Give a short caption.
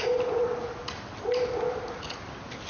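Metal parts of a dismantled spare-wheel winch from a Land Rover Discovery 3 being handled: the housing and its steel cable clicking, knocking and clinking irregularly, with a dozen or so short squeaks in between.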